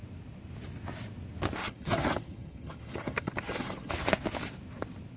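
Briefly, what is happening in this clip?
Rustling as a hand strokes a long-haired cat and the bedding under it, close to the phone's microphone.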